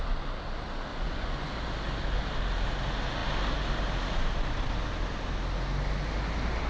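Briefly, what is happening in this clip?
Wind buffeting the microphone with a deep rumble, over a steady rushing noise.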